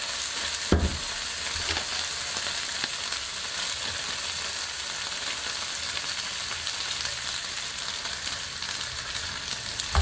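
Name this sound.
frying pan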